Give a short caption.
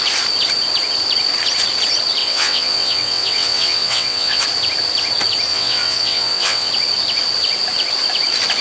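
Insects singing in one steady high note throughout, over a faint outdoor background. Scattered crackles and snaps of dry corn husks and leaves come as ears of corn are broken off and dropped into a bamboo basket.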